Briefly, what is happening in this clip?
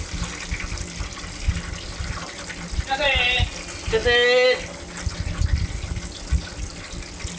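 Breaded shrimp and other food frying in a commercial deep fryer, a steady oil sizzle.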